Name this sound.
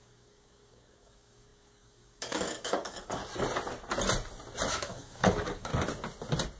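knocking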